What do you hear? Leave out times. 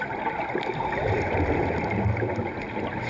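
Scuba regulator breathing heard underwater: a hiss on each inhalation.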